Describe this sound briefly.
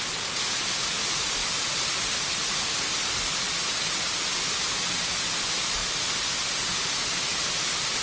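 Waterfall pouring over rock ledges and splashing into the pool below: a steady, unbroken rush of falling water, heavy in the hiss.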